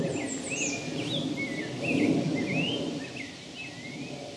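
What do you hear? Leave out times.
Male rose-breasted grosbeak singing, a continuous run of short rising and falling whistled phrases.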